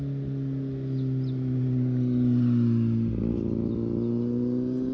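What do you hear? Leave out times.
A motorcycle engine passing close by. Its note drops as the bike slows into the bend.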